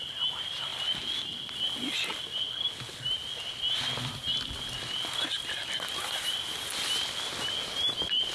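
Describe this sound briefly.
A chorus of frogs calling outdoors.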